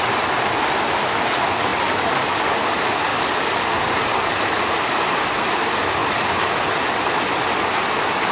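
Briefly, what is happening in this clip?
Rows of fountain jets splashing back into a pool: a steady, even rush of falling water.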